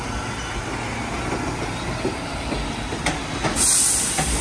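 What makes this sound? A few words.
subway train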